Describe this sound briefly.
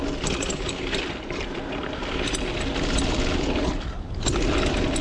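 Kona Mahuna hardtail mountain bike ridden fast down a dirt trail: tyres rolling on dirt, with the chain and frame rattling over bumps and a steady hum underneath. The noise drops out briefly several times.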